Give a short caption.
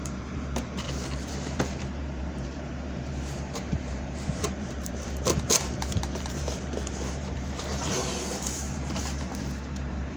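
Scattered clicks, taps and scraping from handling a cardboard shipping box and working at it with a hand tool to get it open.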